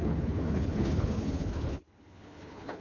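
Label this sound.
van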